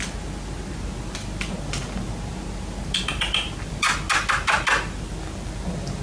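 Quick runs of sharp clicks or taps: a run of four about two and a half seconds in, then a louder run of five right after, with a few faint single clicks before them.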